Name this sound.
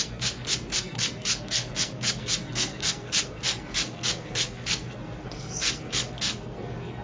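spray bottle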